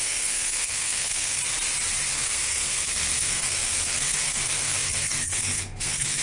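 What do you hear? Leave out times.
Compressed-air gravity-feed spray gun hissing as it lays clear coat on a bumper.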